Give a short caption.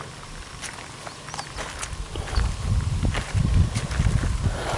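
Footsteps and handling noise from walking with a handheld camera between garden rows: scattered light clicks.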